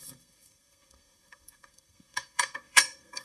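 Hands handling small metal and plastic parts while fitting a bracket and cable conduit: a run of sharp clicks and clacks, the loudest about two and a half seconds in. The sound then cuts off suddenly.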